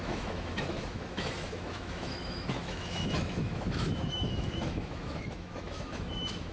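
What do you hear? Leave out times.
Steel-wheeled passenger cars rolling past at steady speed, with a continuous rumble and wheels clicking over rail joints. Short high-pitched wheel squeals come and go throughout.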